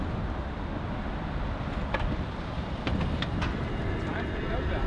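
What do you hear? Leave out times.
A Yutong battery-electric single-deck bus moving along the street, its electric drive giving a steady whine of several high tones over tyre and road noise.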